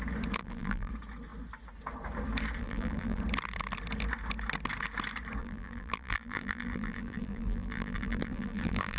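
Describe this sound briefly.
Wind rumbling on the camera microphone and water rushing past the hull of a J80 sailboat sailing hard in a 14–16 knot breeze, with many short knocks throughout.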